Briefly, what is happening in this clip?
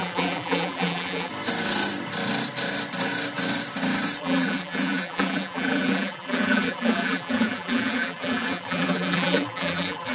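Wood being cut on a spinning lathe: a turning tool scraping and rasping against the wood, with rapid, irregular ticking and clatter over a steady hum.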